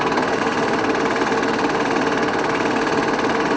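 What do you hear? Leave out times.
Film projector running with a steady mechanical whirr and fast even clatter that does not change.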